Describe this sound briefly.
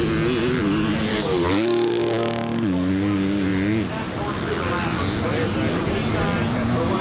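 Several motocross bike engines racing, revving up and down as the riders shift and climb, with the pitch rising and falling over and over.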